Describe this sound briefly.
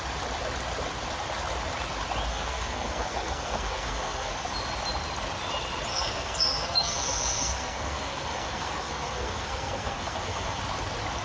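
Shallow creek babbling steadily over rocks and stones.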